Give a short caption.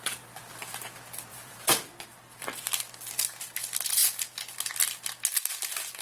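Trading-card pack wrappers crinkling and a stack of cards being handled and flicked through, in two long spells of crackling.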